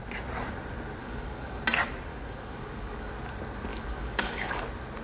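A metal spoon stirring a pan of simmering maraq chicken stew with zucchini and potatoes, knocking sharply against the pan twice, about two seconds in and again near four and a half seconds, over a steady low hiss of the pot.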